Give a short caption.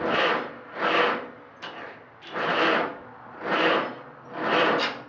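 Straight-piped four-cylinder gas engine of a 1962 Farmall 140 tractor cold-starting on its 6-volt system. The starter cranks slowly.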